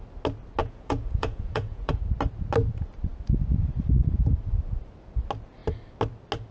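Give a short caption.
Short axe chopping a green aspen branch laid across a log, a string of sharp wooden strikes.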